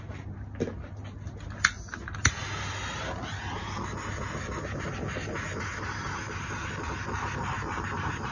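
A small handheld torch: two sharp clicks as it is lit about two seconds in, then a steady hissing flame as it is passed over freshly poured resin to pop the bubbles.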